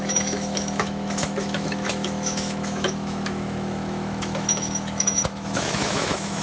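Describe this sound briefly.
Automated rotary indexing machine for filling and vacuum-capping blood sample tubes, running. Its motors hum steadily while pneumatic pick-and-place arms click and clack.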